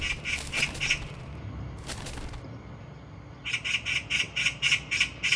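Oriental magpie chattering: two runs of harsh, rapid calls at about five a second, a short run at the start and a longer one in the second half.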